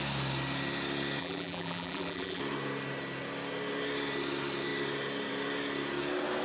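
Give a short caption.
Hoover Convertible U4345 upright vacuum cleaner running with a steady motor whine.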